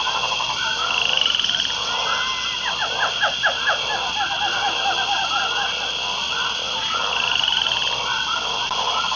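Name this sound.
animal chorus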